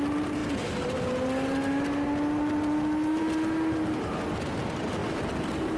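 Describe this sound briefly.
Sport motorcycle engine recorded onboard at track speed, over steady wind rush. Its pitch falls as the bike slows for a corner, climbs back in steps as it accelerates through the gears, holds high on the straight.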